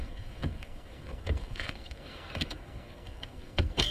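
Hard plastic clicks and knocks from handling an Audi S3 side mirror's glass and its plastic backing plate against the mirror housing after the glass has been pulled free. There are several separate, irregular clicks.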